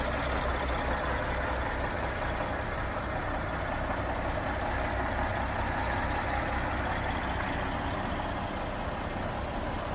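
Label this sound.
truck engine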